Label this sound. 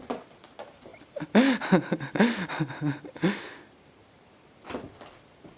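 voice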